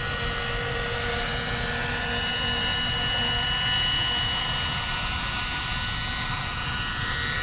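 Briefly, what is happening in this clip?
Minicopter Heli-Baby electric RC model helicopter with a Plettenberg motor in flight: a steady motor-and-gear whine of several high tones over the noise of the rotors.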